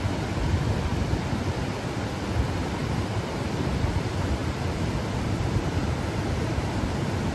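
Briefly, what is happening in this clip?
A tiered waterfall cascading over rock ledges: a steady, even rush of falling water with no breaks or changes.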